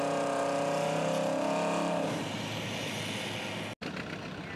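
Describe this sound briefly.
Gasoline engine of a modified GMC pickup pulling a weight-transfer sled, held at high revs under heavy load.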